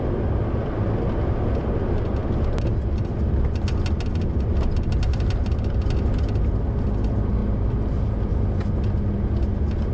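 MAN lorry driving at a steady speed: a continuous low engine drone with road noise.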